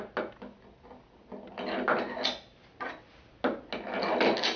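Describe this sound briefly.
Long steel bolts with washers being picked up off a table and slid through the corner holes of a plexiglass test cell.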